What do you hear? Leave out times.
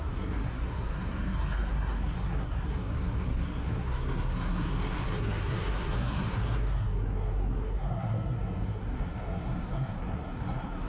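Motor vehicle engine rumble with road noise.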